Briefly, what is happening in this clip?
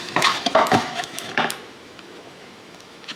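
Hands handling a wristwatch and its packaging.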